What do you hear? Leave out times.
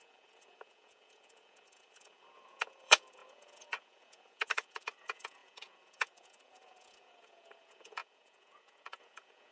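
Knife cutting and scraping aloe vera leaves over a bowl.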